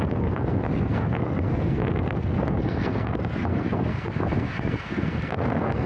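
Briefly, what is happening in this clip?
Whirlwind winds and wind-driven rain: a loud, steady rush, with gusts buffeting the microphone.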